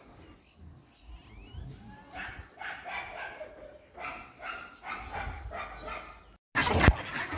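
A dog barking over and over, about two barks a second, cut off abruptly near the end.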